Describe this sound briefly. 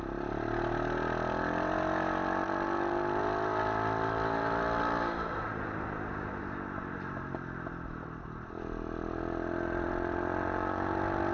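125 cc pit bike's single-cylinder four-stroke engine under way.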